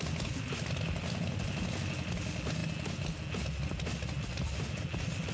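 Motor-vehicle engine sound running steadily at idle with a fast low chugging flutter, dubbed over a non-motorised die-cast toy truck.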